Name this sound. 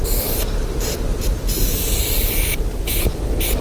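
spray can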